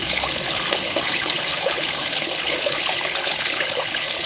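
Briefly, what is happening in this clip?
Small garden pond waterfall: water spilling over a stone lip and splashing steadily into the pond below.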